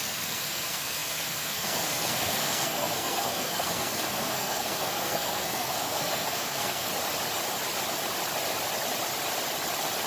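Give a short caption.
Small waterfall rushing over rock ledges.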